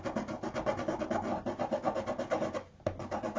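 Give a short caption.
Pencil shading on drawing paper.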